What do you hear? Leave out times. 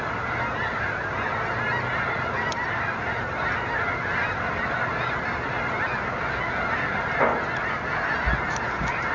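A large flock of snow geese calling, a dense chorus of many overlapping voices without a break.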